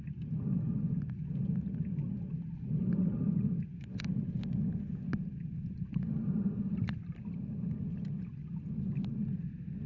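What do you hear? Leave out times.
Muffled underwater water noise picked up by a camera held below the surface.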